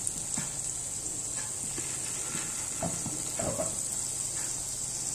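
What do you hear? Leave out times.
Small balls of goli bonda batter deep-frying in hot oil: a faint, steady sizzle with a few small ticks.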